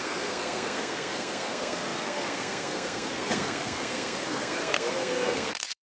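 Steady rushing hiss of hall ambience with no voice over it and a couple of faint ticks; the sound cuts out abruptly to dead silence shortly before the end.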